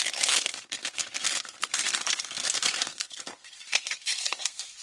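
Foil-and-plastic blind bag crinkling as it is torn open by hand, with dense, sharp crackles, then the crinkly paper wrapping of the capsule inside being handled near the end.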